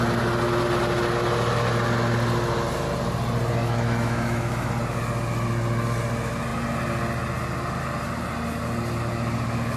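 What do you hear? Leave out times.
John Deere L120 riding lawn mower's V-twin engine running at full throttle with the cutting blades engaged, mowing grass. The engine sound fades as the mower moves away and grows louder as it comes back.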